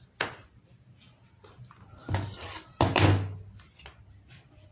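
An LED TV main board being handled on a workbench: a sharp click about half a second in, then two longer bursts of knocking and scraping about two and three seconds in as the board is set down and turned over.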